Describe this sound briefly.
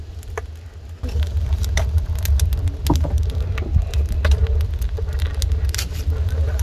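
Wood fire burning inside a clay tandoor.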